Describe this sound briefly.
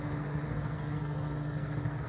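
International dump truck engine running steadily at idle while the hydraulic hoist raises the dump bed.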